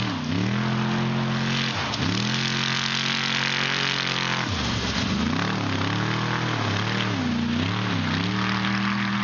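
Off-road race car's engine running hard as it passes, its pitch dropping and climbing back again several times. The sound cuts off suddenly near the end.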